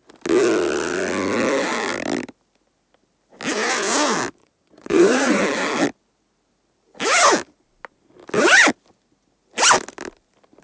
Sound effects > Objects / House appliances
The sound of a zipper lock. Recorded on Tascam Portacapture X8. Please write in the comments where you plan to use this sound. Don't forget to put five stars in the rating.
clothes, closure, buckle, bag, suitcase, fastening, whack, fastener, lock, zip, fly, clasp, zipper, crack